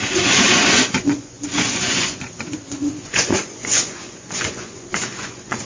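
Handling noise: a rustle lasting about a second at the start, then scattered light clicks and taps.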